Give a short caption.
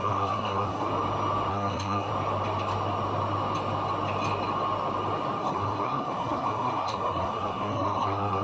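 Steady drone of running machinery, a low hum with a constant high whine over it. A few sharp metallic clicks of a wrench on metal stand out.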